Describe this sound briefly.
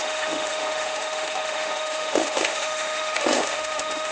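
A steady whining hum.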